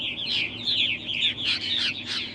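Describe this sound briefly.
A flock of purple martins calling in flight: many birds chirping rapidly at once, their calls overlapping without a break.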